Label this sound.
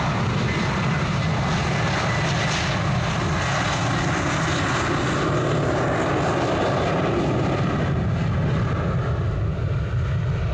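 jet engine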